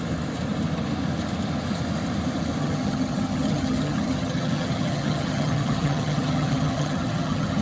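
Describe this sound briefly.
Yanmar YH850 crawler combine harvester's diesel engine and threshing machinery running steadily while harvesting rice.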